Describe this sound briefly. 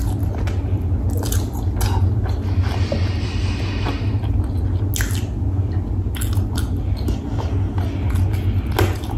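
Close-miked chewing and biting of roast chicken and soft cooked carrots: wet mouth sounds with many small sharp clicks, over a steady low hum.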